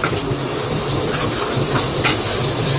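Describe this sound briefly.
Butter sizzling steadily as it melts in a hot non-stick frying pan, with a few sharp clicks of a spoon against the pan.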